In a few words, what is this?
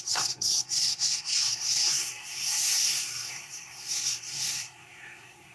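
scrub brush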